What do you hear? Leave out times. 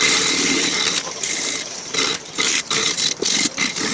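Strip of abrasive cloth pulled back and forth by hand over the edges of a small metal bracket, shoe-shine style: an uneven, rasping scrape of grit on metal in short irregular strokes.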